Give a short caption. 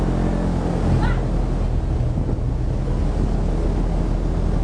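Airboat under way, its Cadillac 500 cubic-inch big-block V8 and propeller running steadily.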